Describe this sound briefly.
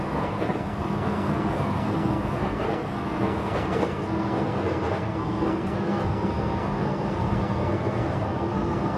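Sotetsu 20000 series electric train running at speed, a steady rumble with a faint whine that drifts a little in pitch.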